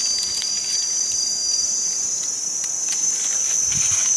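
Steady high-pitched drone of forest insects, with a second, slightly lower insect tone that stops about halfway through. Faint clicks and scrapes come from hands and a knife working mushrooms.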